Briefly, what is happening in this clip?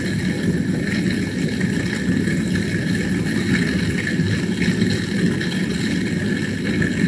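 Forklift engines running steadily, a low rumble.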